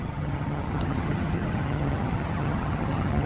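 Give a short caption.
Steady low rumble and hiss of background noise, even throughout with no distinct events.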